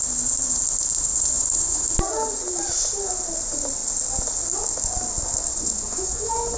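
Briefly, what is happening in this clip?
Pancake batter frying in hot fat in a pan: a steady high sizzle with fine crackling.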